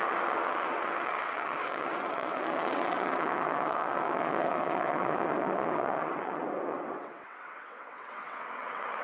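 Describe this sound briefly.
Su-27UB jet fighter's twin AL-31F turbofan engines in a flying display.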